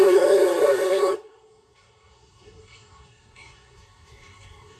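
Steam whistle of Baldwin 0-6-0 locomotive No. 58 blowing loud and steady, several notes sounding together as a chord, then cutting off suddenly about one and a half seconds in. After it only faint background sound remains.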